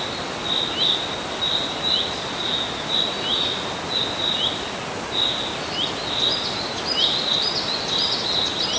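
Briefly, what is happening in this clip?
Forest ambience: birds chirping over a soft steady background hiss.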